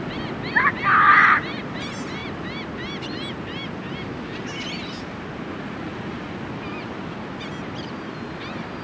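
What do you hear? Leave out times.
Surf washing on a beach under a steady wash of noise.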